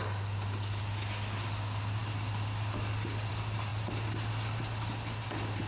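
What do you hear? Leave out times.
Scattered light clicks and taps as a new oiled foam air filter on its cage is worked by hand into a Honda CR125's airbox.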